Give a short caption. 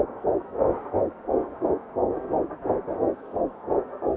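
Fetal heartbeat heard through an ultrasound Doppler.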